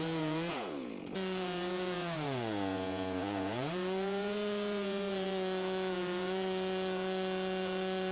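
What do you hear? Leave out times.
A stiff hand brush sweeping sawdust off a freshly sawn white oak slab in several strokes.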